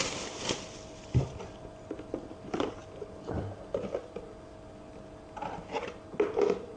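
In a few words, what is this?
packaging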